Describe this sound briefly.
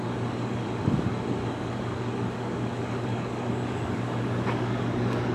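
Pool heat pump running together with the pool's filter pump motor: a steady electric hum over even fan noise.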